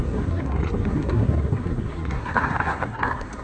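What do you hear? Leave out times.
Mountain bike rolling along a gravel path.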